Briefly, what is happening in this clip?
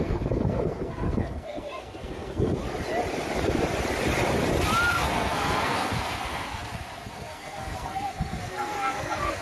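Sea surf breaking and washing over shallow sand, with wind buffeting the microphone in a low rumble. A few short, high children's shouts break through now and then.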